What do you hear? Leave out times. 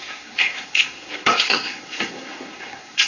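Metal chopsticks and a spoon clicking and scraping against a porcelain plate in irregular sharp clicks, with chewing between them.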